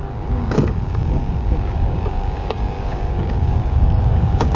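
Wind buffeting the microphone: a steady, gusty low rumble, with a few sharp handling clicks, one about a second in and a small cluster near the end.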